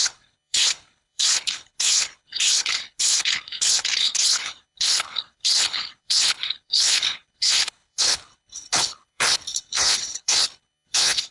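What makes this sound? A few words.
spray paint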